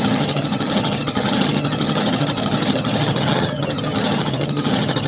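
Supercharged engine of a super modified two-wheel-drive pulling truck running loud and steady at the end of its pull.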